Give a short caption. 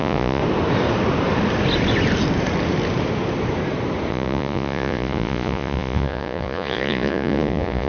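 Ocean surf washing against a rock ledge, with wind buffeting the microphone.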